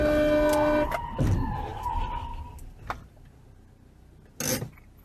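Car horn sounding, a brief blast then a longer steady one, followed by a single loud thud about one and a half seconds in. A few short knocks and clicks follow as things go quiet.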